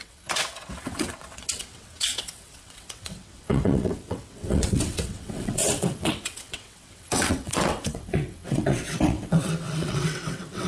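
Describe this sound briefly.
Metal floating-shelf bracket handled and set against a drywall: irregular knocks, clunks and rattles.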